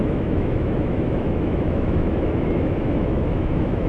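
Hero Xtreme 160R single-cylinder motorcycle cruising at a steady speed: a loud, steady rush of wind on the microphone mixed with the engine running.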